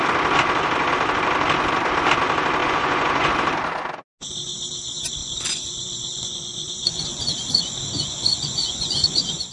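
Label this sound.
toy motor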